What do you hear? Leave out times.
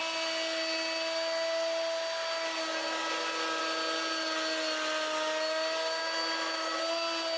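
Trend plunge router with a 2-inch flat end mill bit, running at full speed and cutting across the face of a cupped board on a router sled in a first flattening pass: a steady high whine with a haze of cutting noise.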